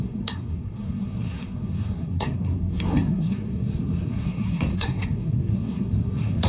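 Light, scattered clicks and taps of a spoon against a bowl and serving plate while toppings are spooned on, over a low steady hum.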